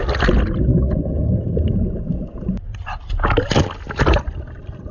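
Water splashing hard against a camera at the surface, in two loud bursts about three seconds apart, with a muffled stretch between them.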